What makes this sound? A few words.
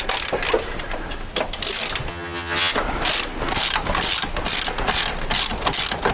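ratchet wrench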